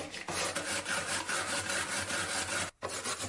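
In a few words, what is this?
mandoline slicer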